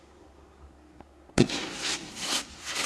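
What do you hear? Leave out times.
Consumer firework battery (cake) firing in a series of volleys: sharp launch bangs, singly and in quick clusters, each trailing off into hissing, with pauses between groups.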